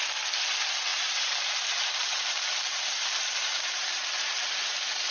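Spring rolls deep-frying in hot oil in a pan, a steady sizzle of oil bubbling around them.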